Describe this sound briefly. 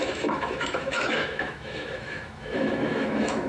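Scraping and rubbing against wood as men scramble through a timber-shored tunnel and up its ladder.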